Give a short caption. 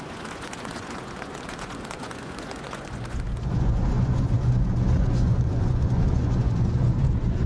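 Steady rushing of falling water, even and unbroken.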